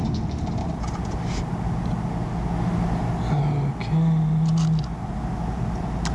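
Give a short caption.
Handling noise and light clicks as a steel tool-cabinet drawer of screw assortments is opened and searched, over a steady low shop rumble.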